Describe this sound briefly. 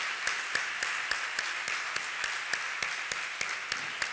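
Audience applauding in a large hall.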